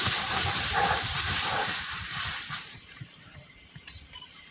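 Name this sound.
rhinoceros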